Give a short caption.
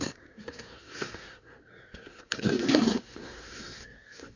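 A sheet of thin craft paper being torn along the edge of a plastic ruler in short rips.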